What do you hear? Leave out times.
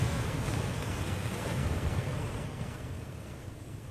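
Large ocean waves breaking.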